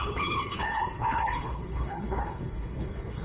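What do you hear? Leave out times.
Shih Tzu puppies yipping and whining for food.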